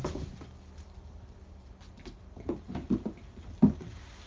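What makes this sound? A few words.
kitten paws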